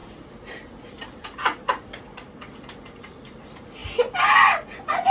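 A loud, short vocal exclamation about four seconds in, with a shorter vocal sound just before two seconds in, over faint irregular ticking.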